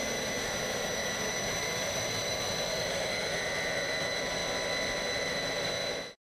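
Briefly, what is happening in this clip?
Dyson Gen5detect cordless stick vacuum motor running steadily.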